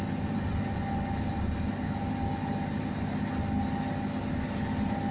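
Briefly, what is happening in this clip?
Scania N113DRB double-decker bus's rear-mounted engine running steadily under way, heard from inside the passenger saloon as a constant low hum with road noise and a faint higher whine.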